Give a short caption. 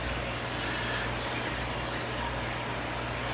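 Aquarium filter running steadily: a constant low hum with faint trickling, dripping water.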